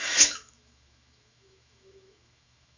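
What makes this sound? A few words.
noise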